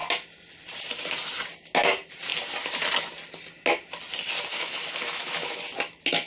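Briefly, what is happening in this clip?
Metal parts of a compact folding shovel (handle sections and a locking nut) being taken from a fabric carry bag and set down on a wooden tabletop: a handful of sharp knocks and clinks, with rustling of the bag in between.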